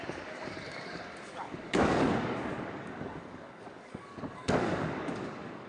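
Two loud slams of wrestlers' bodies hitting the wrestling ring mat, about two seconds in and again near the end, each ringing on briefly through the hall. Crowd voices and shouts go on underneath.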